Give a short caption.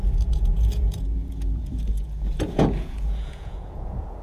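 Rattling and clicking as a metal-rimmed landing net and fishing gear are handled, over a low rumble on the microphone.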